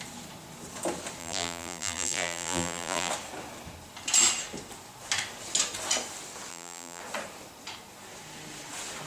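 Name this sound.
clothes hanger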